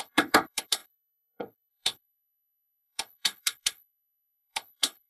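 Small magnetic balls clicking as they snap onto one another and are set in place: about fourteen short, sharp clicks in irregular clusters, with dead silence in between.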